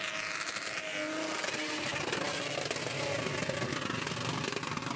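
Engines of off-road 4x4s, a Nissan Patrol and a Toyota Land Cruiser, running hard at high revs as they climb a sand dune, the pitch gliding up and down as they rev.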